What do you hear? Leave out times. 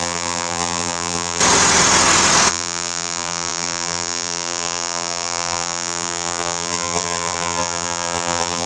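Steady outdoor vehicle noise, an engine running with traffic hum.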